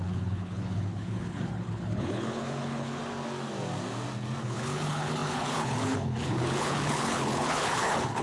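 Two monster trucks' supercharged V8 engines idle steadily at the start line, then rev hard as the trucks launch, the pitch sweeping up and down. The engine noise builds to its loudest as the trucks race past close by, then falls away suddenly near the end.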